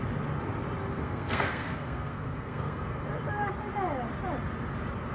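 Outdoor street ambience: a steady low rumble of traffic, with a brief hiss about one and a half seconds in and a few faint, quickly falling chirps near the middle.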